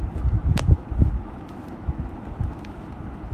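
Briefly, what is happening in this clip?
Close-up handling noise of a leather belt with a metal buckle being turned over in the hands.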